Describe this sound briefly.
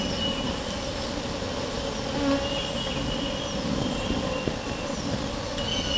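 Honey bees buzzing around an opened hive box, a steady drone; the bees are agitated at being disturbed after a long drive.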